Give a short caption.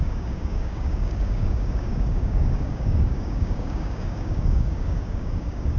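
Sea surf breaking and washing over shoreline rocks, with wind rumbling on the microphone. The noise is continuous.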